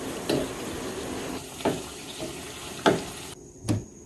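Battered potato slices deep-frying in hot oil in a frying pan, a steady sizzle with a few sharp clicks. The sizzle cuts off suddenly about three and a half seconds in.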